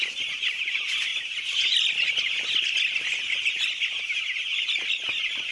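A large flock of eight-day-old broiler chicks peeping nonstop, hundreds of high chirps overlapping into one dense, continuous chorus.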